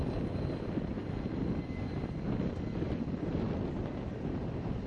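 Steady jet engine noise from a Thunderbirds F-16 fighter on the runway, mixed with wind buffeting the microphone.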